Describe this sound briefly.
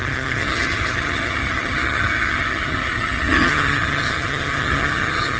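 Dirt-bike engines idling, with the pitch rising and falling as the throttle is blipped now and then. A few short knocks sound over them.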